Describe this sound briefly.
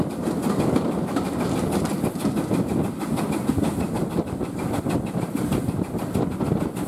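Railway carriage running along the track, heard from an open carriage window: a steady rumble and rattle of the wheels on the rails, with frequent small clicks.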